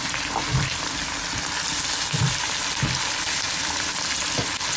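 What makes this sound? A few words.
frying pan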